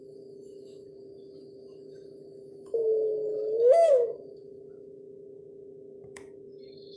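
Mourning dove cooing: one long coo about three seconds in, held level, then swooping up and falling away, over a steady low hum.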